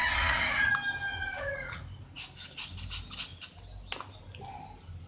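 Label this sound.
rooster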